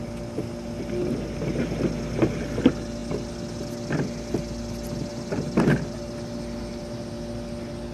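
Plastic ride-on toy train car rolling and clunking along a plastic roller-coaster track as it is pushed up onto the platform, then scattered knocks of hands and knees on the hollow plastic track, loudest about a third of the way in and again past the middle. A steady hum runs underneath.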